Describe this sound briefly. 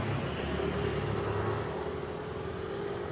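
Komatsu PC228 excavator's diesel engine running under working load as the arm and bucket move.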